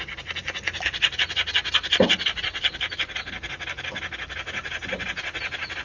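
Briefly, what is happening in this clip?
A dog panting rapidly and evenly, winded after running.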